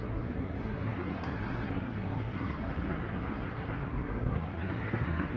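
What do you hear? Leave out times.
Steady outdoor background noise: an even rushing hiss over a flickering low rumble, with no single event standing out.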